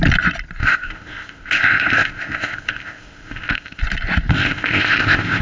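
Footsteps crunching in snow while walking uphill, uneven, with heavy thumps and a scraping rustle close to the microphone.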